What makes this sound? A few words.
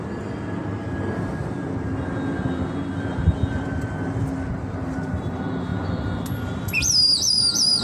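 whistle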